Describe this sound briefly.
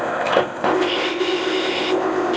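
Metal lathe running with a steady hum, its cutting tool turning a small steel pin.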